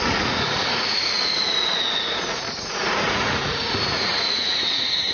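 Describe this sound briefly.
Continuous fireworks barrage.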